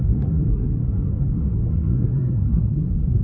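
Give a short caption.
Airliner cabin noise in flight: a steady low rumble, with a faint steady high tone above it.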